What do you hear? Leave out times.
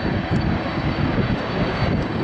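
Airliner jet engines at taxi power: a steady rumble.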